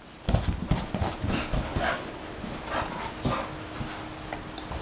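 Two dogs, a Puggle and a Dachshund–German shepherd mix, playing with a volleyball on carpet: irregular thumps and scuffles of paws and the ball, starting about half a second in.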